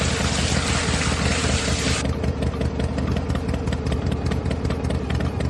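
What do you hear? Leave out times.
A small motor runs steadily, turning the rollers of a miniature cardboard sugarcane-juice press through a pulley, with a steady low hum and a fast clicking rattle from the mechanism.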